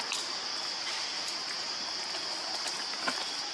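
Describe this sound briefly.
Steady high-pitched drone of forest insects, broken by a few brief sharp clicks and knocks.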